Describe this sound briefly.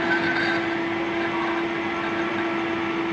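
Steady low hum over even background hiss.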